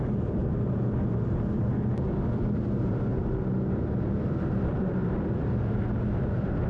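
Boat engine running steadily with a constant rushing noise over it.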